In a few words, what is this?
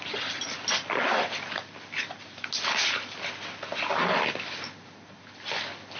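vest fabric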